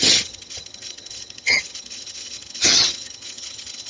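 A woman crying: three short sniffles and shaky breaths, the first and last longer than the middle one.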